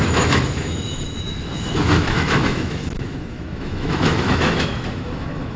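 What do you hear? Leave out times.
Double-stack intermodal freight train rolling past close by.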